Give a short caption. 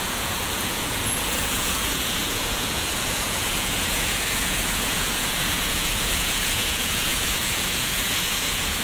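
Steady hiss of summer rain and car tyres on a wet city street.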